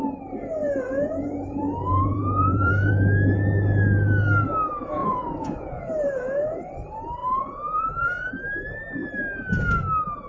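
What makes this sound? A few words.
siren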